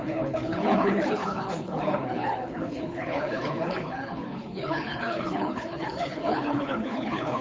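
Many people chatting at once in a large hall with hard floors: a mix of overlapping voices, none standing out.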